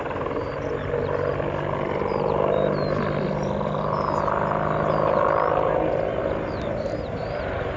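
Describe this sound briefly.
Boeing AH-64 Apache attack helicopter in display flight.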